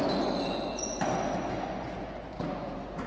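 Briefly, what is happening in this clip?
Padel rally.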